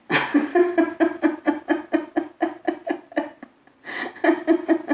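A person laughing: a long run of quick, even "ha-ha" pulses, about six a second, then a short pause and another burst of laughter near the end.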